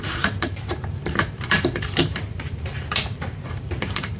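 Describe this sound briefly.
Light metal clicks and scrapes of an AR-15 bolt carrier group being slid into the upper receiver: an irregular run of small clicks with a few sharper ones.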